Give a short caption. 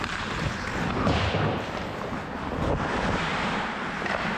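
Ice hockey skate blades scraping and carving the ice, heard up close from the skater's own camera.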